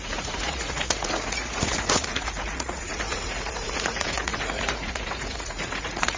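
Light rain pattering and dripping, with a few scattered sharp taps.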